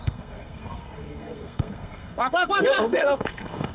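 Two sharp slaps of hands striking a volleyball, a light one just after the start and a louder one near the middle, followed by players shouting loudly during the second half.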